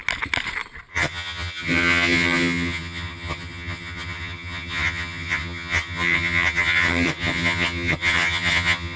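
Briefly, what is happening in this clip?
Off-road vehicle engine revving up and down repeatedly as it is ridden over sandy quarry tracks.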